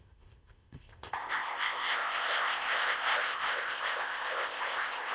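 Hand sanding block scrubbing the air-cured refractory mortar coating on the inside of a kiln lid: a steady, scratchy rubbing that starts about one and a half seconds in.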